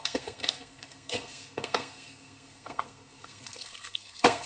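Metal kitchenware clinking against a pressure cooker: a string of short, sharp clinks and knocks, the loudest near the end.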